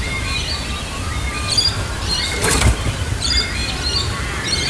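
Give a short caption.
Birds chirping and twittering faintly in the background, with a few soft knocks.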